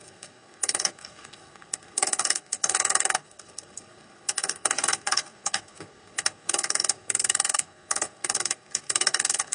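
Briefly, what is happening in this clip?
Chisel work in a hardwood mallet head: two runs of rapid, evenly spaced light taps driving the chisel in, with a short pause between.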